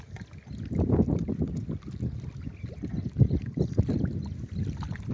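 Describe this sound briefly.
Wind buffeting the phone's microphone as a low rumble, with rustling and knocks as the phone is handled against a shirt.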